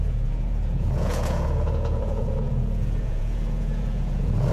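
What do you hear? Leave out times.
Range Rover Sport SVR's supercharged 5.0-litre V8 revving repeatedly over a deep, steady rumble, with several sharp exhaust cracks.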